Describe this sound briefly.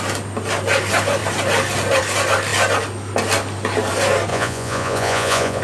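Wooden spatula scraping and stirring across the bottom of a dark-coated pan of hot milk and sugar, in repeated rasping strokes, over a steady low hum.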